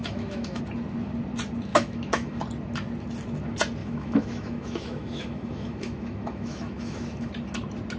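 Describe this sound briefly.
Close-up eating sounds of a man eating rice by hand: scattered wet smacks and chewing clicks as fingers scoop food off a plate, over a steady low hum.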